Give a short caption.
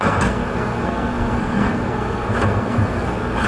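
Fleshing tool scraping meat off the inside of a largemouth bass skin on a stainless steel table.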